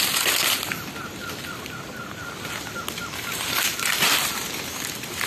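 Footsteps crunching on a deep layer of dry bamboo leaves, in irregular steps that are loudest at the start and again about three and a half seconds in and near the end. A faint, quick run of short high chirps sounds from about a half to two and a half seconds in.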